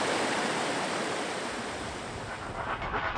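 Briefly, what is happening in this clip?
Rushing water of a small river cascade pouring over rocks.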